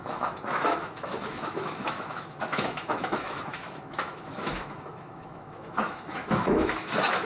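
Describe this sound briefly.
Knocks, clunks and rattles of objects being handled and shifted inside a minivan's rear cargo area and hatch, over a faint steady hum.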